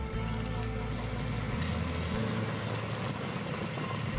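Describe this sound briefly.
French fries deep-frying in a pot of hot oil, a steady sizzle.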